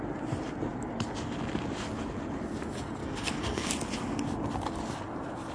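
Footsteps crunching in snow, a few irregular crisp crunches with the loudest about four seconds in, over a low steady rumble.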